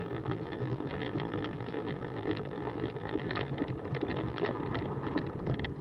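Cannondale bicycle rolling along a snow-dusted dirt and gravel path: a steady low rumble from the tyres with many small irregular clicks and rattles.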